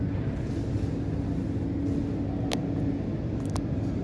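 Steady low rumble of airport apron noise from jet aircraft and ground service vehicles, with a steady hum running through it. A few short sharp clicks sound about two-thirds of the way in.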